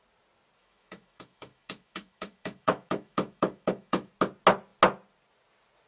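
A screwdriver tapping against a plastered wall in a quick series of about sixteen knocks, roughly four a second, growing louder toward the end.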